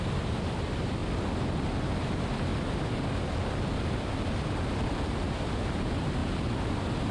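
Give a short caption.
Steady, loud rush of wind on the microphone of a camera mounted on an airplane climbing out after takeoff, with the airplane's engine noise blended into it. It stays even throughout, with no separate events.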